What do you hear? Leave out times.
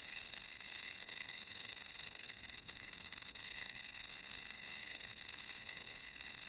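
Rattlesnake shaking its tail rattle: a continuous high-pitched buzz that holds steady without a break.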